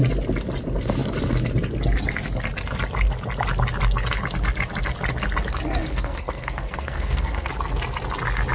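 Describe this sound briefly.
Pot of egusi soup simmering on an electric cooker, a steady bubbling and crackle of thick liquid, with small clicks and knocks from the pot and lid being handled.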